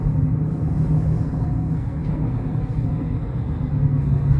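Double-stack intermodal freight train's well cars rolling past, a steady low rumble of wheels on rail.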